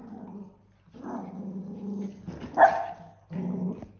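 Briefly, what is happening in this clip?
A small poodle-type dog barking.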